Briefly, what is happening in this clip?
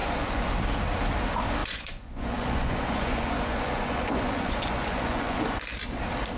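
Light metallic clicks and clinks of tiny screws and iPhone parts being set down and picked at with a screwdriver and tweezers during a phone teardown.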